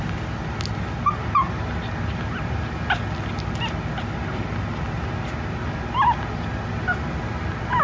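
Young Maltese puppies squeaking: about seven short, high peeps and whimpers, separate and scattered, each bending up and down in pitch.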